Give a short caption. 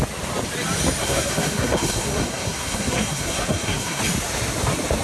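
Passenger coaches of a steam-hauled train running along the track, heard from beside the coaches.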